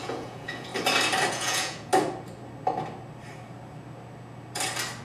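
A student-built Rube Goldberg machine running, with its parts clattering and knocking against each other. There are several sharp clatters and a longer rattle between about one and one and a half seconds in.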